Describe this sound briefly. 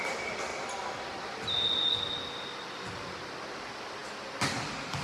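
Indoor volleyball game in a reverberant gym: players' voices murmur throughout, with two brief high-pitched squeaks.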